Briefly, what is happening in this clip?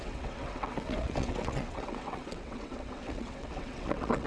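Mountain bike rolling over rough, rocky trail: tyres crunching and the bike rattling with frequent short knocks and clacks, over a low rumble of wind on the microphone and a steady low buzz.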